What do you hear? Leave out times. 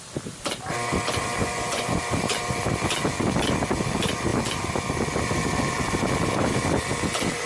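Pneumatic nail gun firing nails into solid-wood cabinet trim, sharp shots at an irregular pace throughout.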